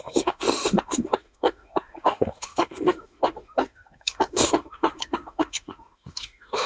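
A person chewing and slurping food close to the microphone: a quick, irregular run of wet mouth noises and short smacks, with a couple of longer slurps.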